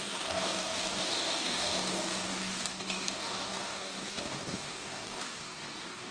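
N scale model train, an Atlas USRA 2-8-2 light Mikado with freight cars, running on the layout track: a steady hissing rattle of small wheels with a low motor hum, fading slowly as the train pulls away, with a few faint clicks about halfway through.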